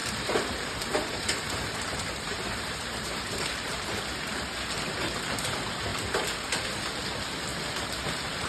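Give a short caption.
A hailstorm with heavy rain: a steady hiss of rain on grass and concrete, broken by scattered sharp clicks of single hailstones striking.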